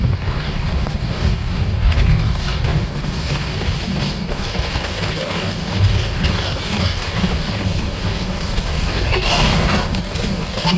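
Wind buffeting the microphone of a camera riding on a cyclocross racer at speed, with scattered rattles and knocks from the bike over rough ground.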